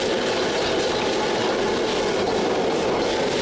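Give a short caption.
Stir-frying fried rice in a wok: a metal spatula scrapes and clanks steadily against the wok over the continuous noise of a strong gas burner.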